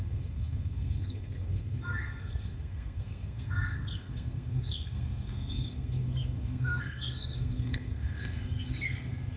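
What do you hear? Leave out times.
Birds calling.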